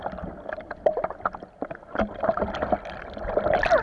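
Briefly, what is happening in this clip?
Kayak paddle strokes splashing in pool water, with water sloshing and gurgling against the kayak's hull, heard from the bow.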